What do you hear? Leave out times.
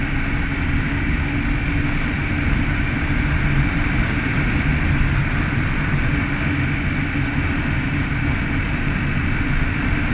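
Car driving steadily along a snow-packed road: continuous engine and tyre noise, with no change in speed.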